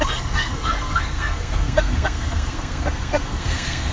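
A man laughing, mostly breathy at first and then in a string of short, quick pulses from about two seconds in, over a steady low rumble.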